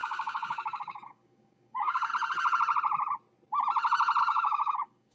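An animal calling three times, each call a rapid fluttering trill lasting about a second and a half, with short gaps between. A brief, different sound follows near the end.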